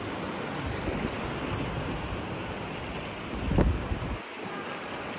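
Strong wind blowing over the microphone: a steady rush with a heavier low buffeting gust about three and a half seconds in.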